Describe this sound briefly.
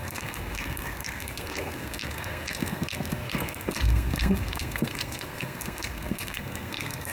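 A puppy lapping and licking soft mush from a plastic bowl.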